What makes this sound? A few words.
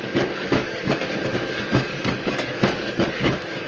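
robot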